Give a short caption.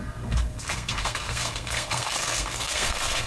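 Foil trading-card pack wrapper crinkling and being torn open, mixed with a cardboard box being handled and small knocks on the table.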